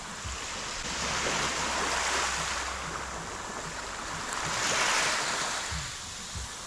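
Small waves washing up a sandy shore and draining back, the hiss of surf swelling twice, with short low thumps of wind on the microphone.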